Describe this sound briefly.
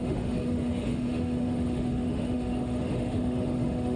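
Parkzone T-28 Trojan RC plane's electric motor and propeller running with a steady whine, heard from an onboard camera with heavy wind noise on the microphone.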